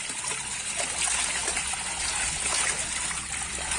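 Water trickling and splashing in a seine net crowded with live fish as they thrash and are scooped out by hand, with irregular short sharp splashes over a steady wash of water.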